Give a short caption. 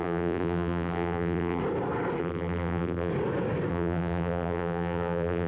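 Dassault Rafale fighter's twin Snecma M88 turbofan jet engines, loud and continuous, the tone sweeping slowly up and down as the jet moves through the sky.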